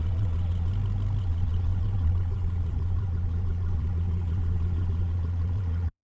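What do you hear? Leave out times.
Dodge Charger SRT Hellcat's supercharged 6.2-litre V8 idling steadily through its quad exhaust, a deep, low-pitched sound.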